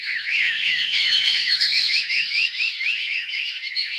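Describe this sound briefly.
Dense, continuous high chirping and warbling.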